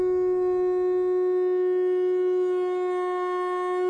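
One long, steady note blown on a wind instrument, held at a single unwavering pitch.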